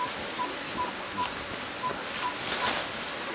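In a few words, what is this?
beeping and rustling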